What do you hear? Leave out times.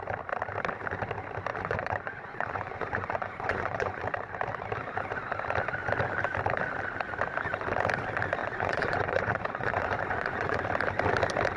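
Himoto 1:10 RC truck driving through brush and over grass, heard close up from on board: its drivetrain running, with grass and twigs rattling against the body shell.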